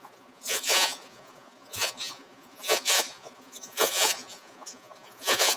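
A kitchen knife chopping through a pile of fresh parsley and cilantro on a plate. It comes as crunchy chops roughly once a second, often in quick pairs.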